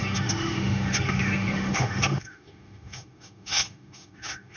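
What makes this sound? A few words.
rake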